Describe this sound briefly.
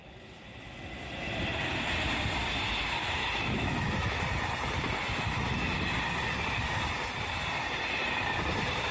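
Container freight train hauled by an EF210 electric locomotive passing through the station without stopping: steady rumble and clickety-clack of the wagon wheels on the rails.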